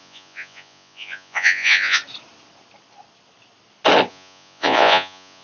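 A coin handled on a rock slab: a run of light metallic clicks and taps, then two louder short scrapes, one about three and a half seconds in and one about four and a half seconds in.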